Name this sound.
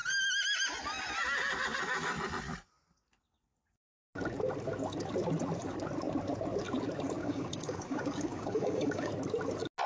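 zebra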